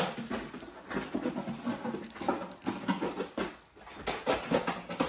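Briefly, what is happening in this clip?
A puppy in a plastic cone collar moving about on a hardwood floor: irregular light clicks and knocks from its claws and the cone.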